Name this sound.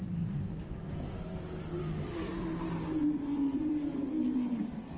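motorcycle engine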